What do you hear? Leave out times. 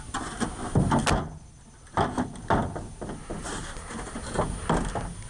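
A loose steel tailgate set onto a pickup bed, with a series of irregular metal clunks and knocks.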